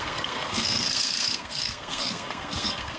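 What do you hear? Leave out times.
A turning chisel cutting a long wooden spindle as it spins on a wood lathe: a rasping, scraping hiss of steel on wood.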